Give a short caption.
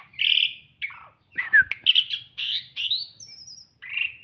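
Asian pied starling (jalak suren) singing loudly: fast runs of sweeping, chattering whistles, repeated in bursts with short pauses between them.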